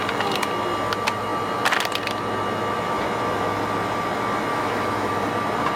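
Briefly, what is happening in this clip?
Steady background hum of a store's refrigerated cases and lighting.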